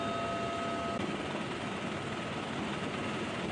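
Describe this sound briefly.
Bell AH-1Z Viper attack helicopter in flight.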